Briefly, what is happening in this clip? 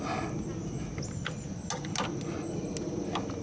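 A handful of sharp metallic clicks and taps from a wrench working a battery cable terminal nut on the bus's battery tray, over a faint steady background hiss.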